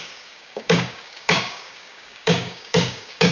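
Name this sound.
wood chopping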